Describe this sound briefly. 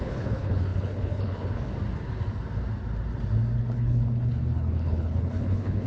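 Chevrolet Chevelle driving at highway speed, heard from inside the cabin: a steady low engine rumble with road noise, its pitch stepping up or down a few times as speed changes.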